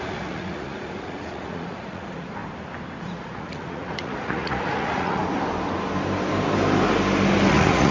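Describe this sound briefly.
Street traffic: a motor vehicle passes.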